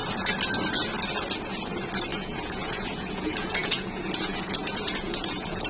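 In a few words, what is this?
frying oil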